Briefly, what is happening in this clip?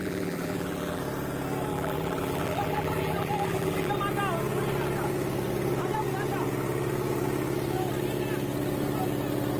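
Sonalika DI 750 tractor's diesel engine running steadily while pulling two harrows in a tractor-pulling contest, with a crowd shouting over it throughout.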